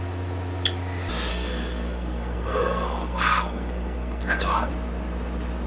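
A person breathing out hard through the mouth in a few short, breathy puffs while eating, after a sharp click about a second in, over a steady low hum.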